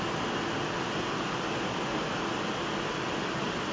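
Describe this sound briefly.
WashTec rollover car wash gantry running over a car: a steady rush of spraying water and brushes with a faint motor hum beneath.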